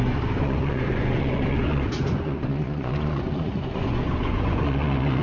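Mercedes-Benz Unimog truck engine running steadily under the riders on its bed, with a brief hiss about one and a half seconds in.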